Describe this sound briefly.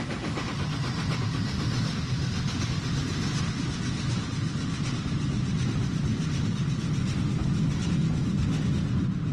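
LNER A3 Pacific 60103 Flying Scotsman, a three-cylinder steam locomotive, passing with its train, its exhaust beating in a fast rhythm.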